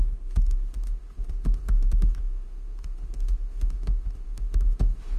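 Computer keyboard typing: a run of quick, irregular keystrokes as a username and password are entered, over a steady low hum.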